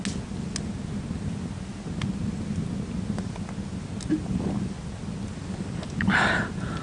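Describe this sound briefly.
Fire burning in a metal fire barrel, crackling with sharp, scattered pops.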